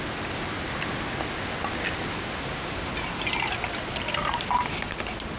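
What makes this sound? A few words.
pouring water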